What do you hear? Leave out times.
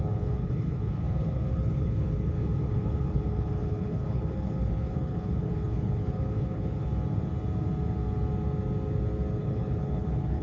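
Embraer E175's GE CF34-8E turbofan engines at climb power, heard inside the cabin: a loud, steady rumble with several steady whining tones held above it.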